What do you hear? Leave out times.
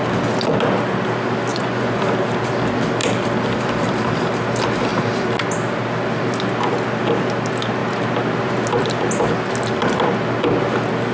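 Hand screwdriver driving the mounting screws of a 20 amp duplex outlet into a plastic electrical box: scattered, irregular clicks and scrapes of the tip on the screws and the outlet's metal strap.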